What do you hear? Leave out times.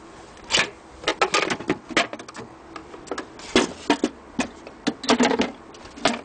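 Wooden carrying-case cover of a hand-crank Singer sewing machine being unlatched and lifted off.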